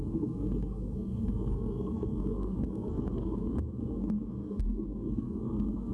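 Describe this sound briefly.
Steady muffled low rumble of pool water heard underwater as swimmers move through it, with scattered faint clicks and ticks.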